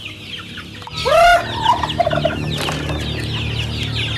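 Free-range chickens in a pen: chicks peep continuously in quick high chirps, a chicken gives one loud drawn-out squawk about a second in, and short clucks follow just after.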